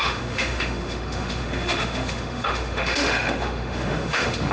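Scattered light clicks and clinks of chopsticks and ceramic sushi plates, a few sharp knocks spread over a few seconds, over a steady low hum.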